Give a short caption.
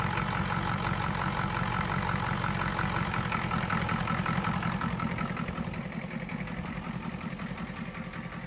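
Ford 7.3 IDI V8 diesel engine idling with a steady diesel clatter. The owner suspects one bad fuel injector of causing its heavy exhaust smoke. It gets louder.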